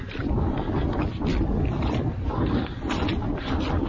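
Wind buffeting the microphone: a steady, unsteady low rumble, with a few faint knocks.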